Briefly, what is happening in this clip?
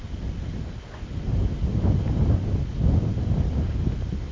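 Wind buffeting the camera microphone: a loud, uneven low rumble that rises and falls in gusts, with a few faint clicks.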